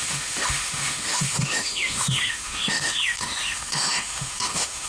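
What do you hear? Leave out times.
Beaten eggs frying with chopped onions in a large metal wok, sizzling steadily.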